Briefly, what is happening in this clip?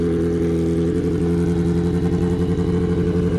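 1986 Yamaha FZX700's inline-four engine idling cold through a Kerker 4-into-1 exhaust with a cut-down half can.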